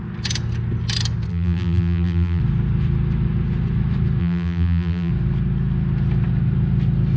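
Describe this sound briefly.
Metal hand tools working a brake-line fitting on a car's rear brake.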